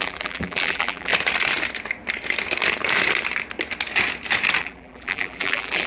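Clear plastic bags around plastic model kit runners crinkling and rustling as they are handled and shifted, with a short lull about four and a half seconds in.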